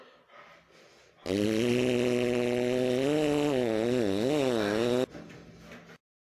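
A long buzzing fart lasting about four seconds, low and steady at first, then wobbling up and down in pitch before cutting off abruptly.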